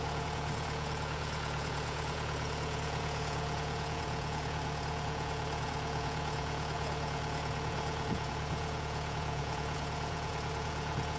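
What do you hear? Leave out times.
Diesel engine of a Kubota DC-105X combine harvester running at a steady idle.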